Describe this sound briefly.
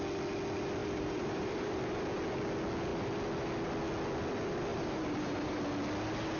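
FPV quadcopter's four Racerstar BR2507S brushless motors driving 7-inch three-blade props, heard from on board the craft: a loud buzzing whine of several close tones that sags and rises with throttle over a steady rush of air.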